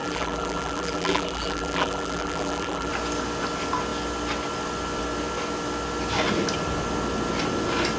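A few soft clicks of a metal fork against a plate as a person takes bites of ice cream cake, over a steady faint hum.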